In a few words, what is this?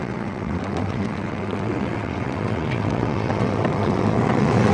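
vehicle engine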